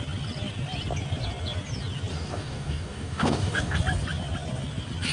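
Nestling birds begging: four short harsh calls in quick succession near the end as a parent bird feeds a chick. Before that, faint scattered chirps and a single sharp knock about halfway through.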